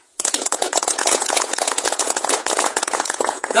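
Applause from a seated crowd: a burst of fast, dense hand clapping that starts abruptly about half a second in and dies away just as the speaker's voice returns near the end.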